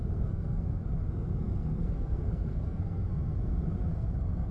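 Steady road and engine noise heard from inside the cabin of a car driving at highway speed, a constant low rumble with no change.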